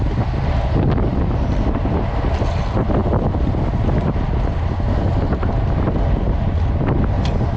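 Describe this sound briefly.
Steady wind buffeting the microphone of a road bike's onboard camera at about 40 km/h, a loud rumbling rush.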